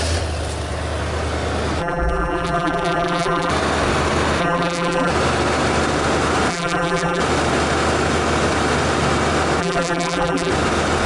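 A 1973 Mercury Marquis Brougham's 460 V8 starts from cold, catching within about half a second of cranking. It then runs steadily on fast idle, super smooth.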